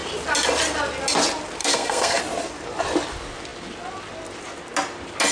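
Plastic spatula stirring and scraping parboiled (sella) rice in a metal rice-cooker pot, in irregular strokes with a quieter lull in the middle.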